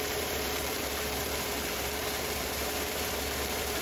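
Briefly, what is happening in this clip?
Kubota ER470 combine harvester running steadily as it cuts standing rice.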